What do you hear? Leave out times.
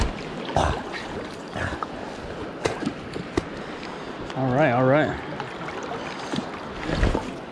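River current rushing and lapping close around a wading angler.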